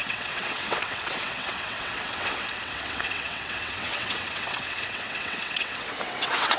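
Campfire embers under a wire grill, a faint steady hiss with a few sparse crackles.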